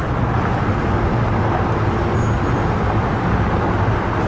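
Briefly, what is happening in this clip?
Tri-Rail double-deck commuter train pulling away from the platform.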